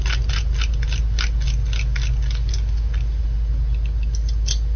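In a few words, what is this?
screws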